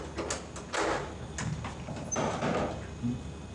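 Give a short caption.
A door being unlatched and opened: a series of sharp clacks and knocks from the lock, handle and door.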